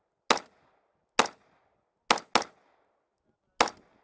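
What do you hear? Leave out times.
Semi-automatic rifle being fired in a practical shooting stage: dozens of loud shots, many in quick pairs.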